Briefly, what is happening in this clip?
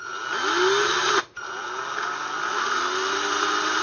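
Small power drill running in four short bursts, each spinning up with a rising whine, as a fine bit bores a hole into the side of a small plastic slide switch.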